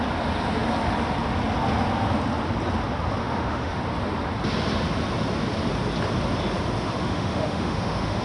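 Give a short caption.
City street ambience: a steady hum of road traffic with indistinct voices.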